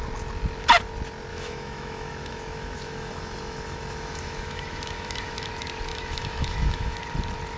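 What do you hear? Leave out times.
Wind rumbling on the microphone over a steady motorboat engine hum.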